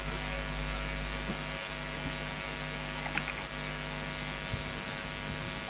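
Steady electrical mains hum, a low buzz made of several even tones, carried on an open microphone's audio line. A couple of faint clicks come through about halfway.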